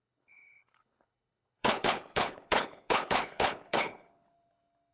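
Shot timer beeps once. About a second later a pistol fires eight shots in about two seconds at steel plate targets. Hits clang off the steel, and a plate rings on after the last shot.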